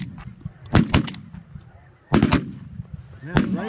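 A volley of shotgun fire from several hunters shooting at once: about eight shots in quick clusters, at the start, around a second in and around two and a half seconds in, with a last single shot near the end.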